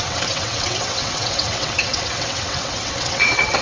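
Sliced onions and chillies frying in oil in a wok: a steady sizzle with small crackles, as oyster sauce is poured in from a bottle. A short clink near the end.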